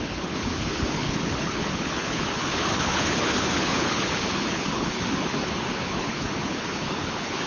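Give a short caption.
Lake Erie waves breaking and washing up a sandy beach: a steady rush of surf that swells now and then as a wave comes in.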